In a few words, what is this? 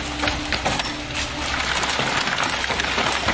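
hail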